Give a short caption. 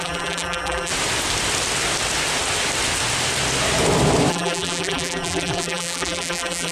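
Heavy thunderstorm rain pouring onto a paved street, a steady hiss.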